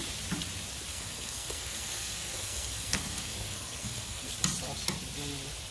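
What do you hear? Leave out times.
Meat sizzling on a charcoal grill, a steady hiss, with a few sharp clicks of metal tongs on the grate.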